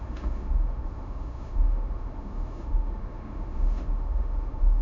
Sound effects > Objects / House appliances
FOLYMisc-Blue Snowball Microphone, CU Hair, Brush Nicholas Judy TDC
hair, Blue-Snowball, Blue-brand, foley, brush